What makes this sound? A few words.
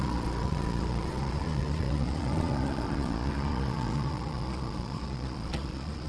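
vehicle engine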